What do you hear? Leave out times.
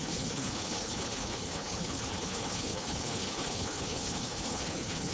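Large waterfall: a steady, loud rush of falling water that does not let up.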